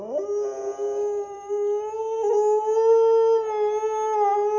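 A puppy howling on its owner's cue: one long, steady howl that rises briefly at the start and then holds its pitch.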